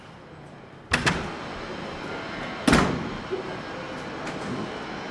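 A door banging shut twice, once about a second in and again, more loudly and with a heavy low thud, a couple of seconds later, over a steady background noise.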